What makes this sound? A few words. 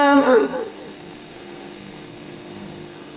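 recording hiss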